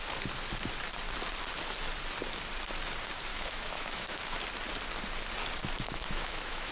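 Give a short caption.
Light rain and drips pattering on wet leaves and the forest floor: a steady soft hiss with many scattered, sharp ticks of falling drops.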